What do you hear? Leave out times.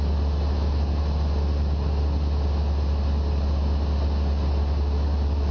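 Cessna 172's four-cylinder piston engine and propeller running steadily in flight, heard inside the cabin as a constant low drone with rushing airflow noise.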